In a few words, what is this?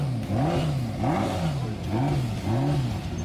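car engine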